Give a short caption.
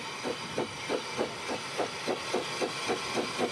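George England 0-4-0 saddle-tank steam locomotive Welsh Pony starting a train: a loud hiss of steam from its open cylinder drain cocks.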